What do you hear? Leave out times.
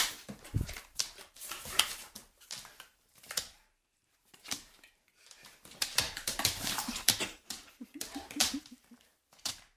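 A German shepherd tearing and chewing a cardboard box.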